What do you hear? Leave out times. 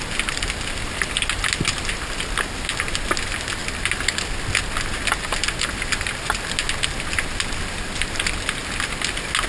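Underwater crackle.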